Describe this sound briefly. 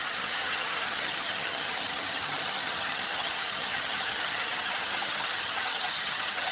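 HO-scale model freight train rolling past on a trestle bridge: a steady, even rushing noise of many small wheels running over the rails.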